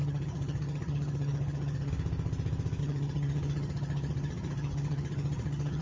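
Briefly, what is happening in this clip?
A motor engine running steadily at one even speed, loud, with a constant low hum and no change in pitch.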